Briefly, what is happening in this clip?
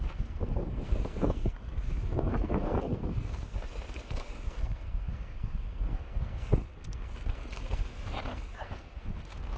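Mountain bike, a Knolly Warden Carbon, riding a rough dirt trail: wind buffets the microphone over the steady rumble and rattle of tyres and frame, with many sharp knocks as the bike hits bumps.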